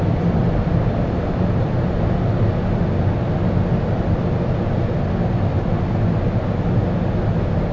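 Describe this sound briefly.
Steady noise on an airliner's flight deck during final approach: an even rush of airflow with a low engine hum, the landing gear extended and flap 3 set.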